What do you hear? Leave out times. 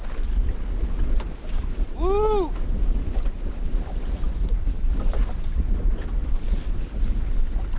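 Strong wind buffeting the microphone, a loud, ragged low rumble over the hiss of a choppy lake.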